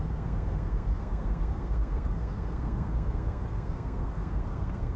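Steady low rumble and hiss of background noise, with a few faint high ticks scattered through it.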